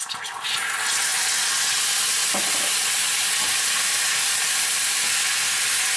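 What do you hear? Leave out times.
Hot sugar caramel in a frying pan sizzling and hissing loudly after cold water is added, stirred with a silicone brush.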